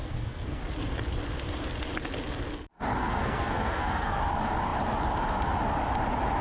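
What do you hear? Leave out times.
Wind buffeting the microphone on a moving gravel bike, a heavy, uneven rumble, with the bike's rolling noise underneath.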